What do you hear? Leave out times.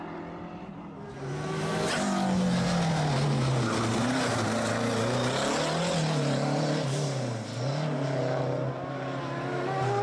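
Renault 5 slalom car's engine revving hard.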